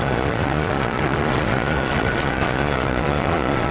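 Steady background hum and hiss of a grocery store, even throughout.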